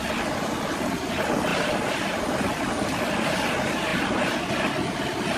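Homemade wood lathe running steadily while a handheld gas torch flames the spinning wooden bowl blank: a continuous, even drone with a hissing edge.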